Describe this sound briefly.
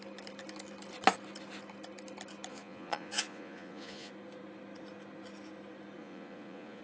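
A wire whisk clinking against a glass bowl a few times.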